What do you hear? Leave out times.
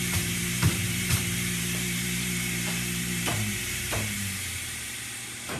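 The two 2.5-horsepower vacuum motors of a CNC vacuum hold-down table running with a steady hum.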